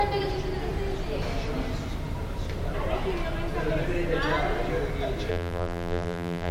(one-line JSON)
{"title": "Ascolto il tuo cuore, città, I listen to your heart, city. Several chapters **SCROLL DOWN FOR ALL RECORDINGS** - Friday afternoon May 1st with laughing students in the time of COVID19 Soundscape", "date": "2020-05-01 15:43:00", "description": "\"Friday afternoon May 1st with laughing students in the time of COVID19\" Soundscape\nChapter LXIII of Ascolto il tuo cuore, città. I listen to your heart, city\nFriday May 1stth 2020. Fixed position on an internal terrace at San Salvario district Turin, fifty two days after emergency disposition due to the epidemic of COVID19.\nStart at 3:43 p.m. end at 4:09 p.m. duration of recording 25’46”", "latitude": "45.06", "longitude": "7.69", "altitude": "245", "timezone": "Europe/Rome"}